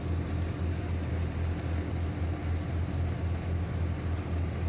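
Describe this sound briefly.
Farm tractor's diesel engine running steadily with a low, even chugging.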